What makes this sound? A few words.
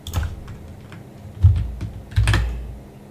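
keyboard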